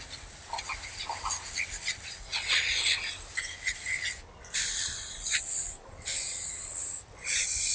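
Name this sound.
pressure sprayer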